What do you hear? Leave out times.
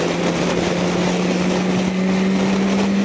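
Motorcycle engine running under way, its pitch climbing slowly as it pulls.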